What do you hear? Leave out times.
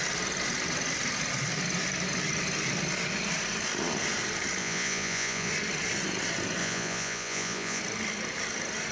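Small electric gear motor of a 3D-printed O-scale model locomotive running, with a steady whir of motor and gears and its metal wheels rolling on the track.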